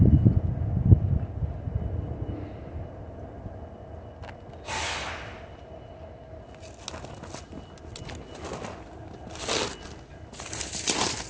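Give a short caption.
Footsteps crunching through crusted snow and dry brush.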